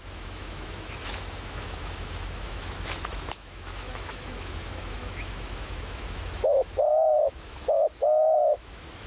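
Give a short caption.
Spotted doves cooing in loud phrases of deep, wavering notes.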